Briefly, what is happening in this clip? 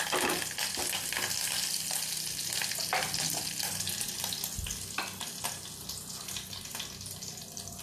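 Curry leaves, bay leaf and whole spices sizzling and crackling in hot ghee in a small pan: the tempering for a dal.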